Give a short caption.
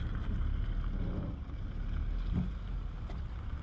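Heavy wind buffeting on the microphone over a low rumble from the Toyota Hilux pickup driving along a rutted, muddy field track, with scattered knocks.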